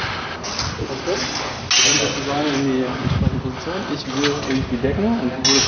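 Steel longswords clashing, a sharp metallic hit with a brief ring about one and a half seconds in and another just before the end, over faint voices of people talking.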